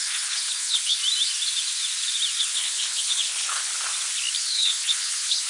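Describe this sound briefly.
Small songbirds chirping and trilling almost without pause over a steady hiss of open-air ambience, with a few soft low swells of sound.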